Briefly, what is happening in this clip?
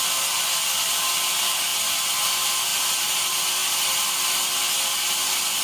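Large log band saw running steadily as its blade saws along a mahogany log, a continuous machine noise with a strong high hiss.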